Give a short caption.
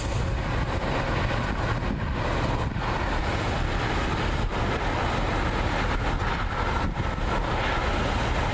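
Airbus A330-223 jet, with Pratt & Whitney PW4000 engines, in its landing rollout: a loud, steady rumble of engine and rolling noise.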